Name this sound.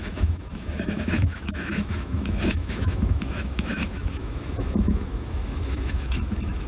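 pencil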